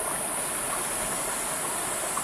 TaoMi River, 紙寮坑桃米里 - The sound of the river
Insect sounds, The sound of the river, The sound of thunder
Zoom H2n MS+XY +Spatial audio
Nantou County, Taiwan, 27 July 2016, 15:58